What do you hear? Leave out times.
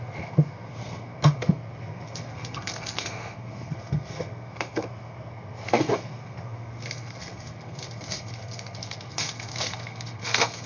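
A cardboard trading-card hobby box being handled and foil card packs torn open: irregular crinkles, clicks and taps, several sharp ones standing out, over a steady low hum.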